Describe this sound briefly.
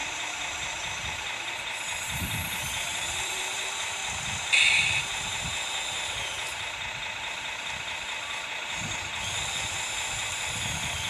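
Radio-controlled tracked loader running: a steady, high motor whine whose pitch shifts as it drives and works its bucket.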